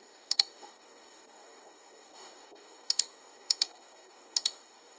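Computer mouse button clicks, each a quick press-and-release pair, about five times: once near the start, then four more spread through the second half.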